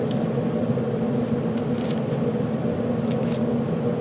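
Sticky slime mixed with small beads being pulled and squished by hand, giving faint crackles and sticky clicks now and then over a steady low background hum.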